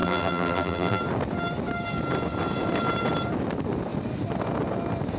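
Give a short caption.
Horn of the HGMU-30 diesel-electric locomotive hauling the train.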